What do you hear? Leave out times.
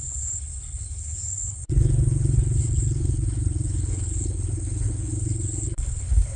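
Outdoor ambience: wind rumbling on the microphone over a steady, high-pitched drone of insects.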